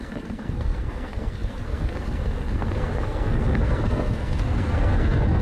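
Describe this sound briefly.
Mountain bike rolling over a rocky trail, with tyre noise, rattles and knocks from the bike, and wind rumbling on the microphone.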